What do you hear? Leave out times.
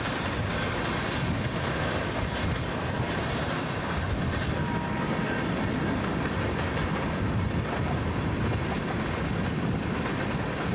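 A Santa Fe freight train passing at speed.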